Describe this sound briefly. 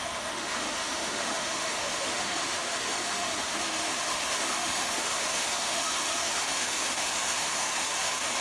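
Handheld sparkler gun firing a fountain of sparks, a steady, even hiss that holds throughout.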